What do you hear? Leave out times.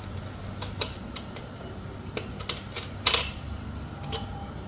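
Scattered light clicks and taps of aluminium dhokla cups in a steamer plate as they are brushed with oil with a silicone pastry brush.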